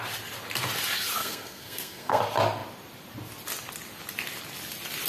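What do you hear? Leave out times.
Paper and cardboard packaging being handled: rustling and crinkling of paper inserts and a thin wrapper, with light taps and clicks.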